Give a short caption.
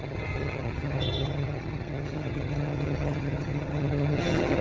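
Steady low rumble of street traffic.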